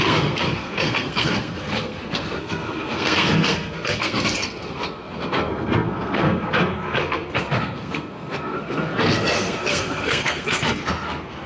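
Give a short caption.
Heavy coal hopper freight train rolling past close by, its steel wheels clattering over the rail.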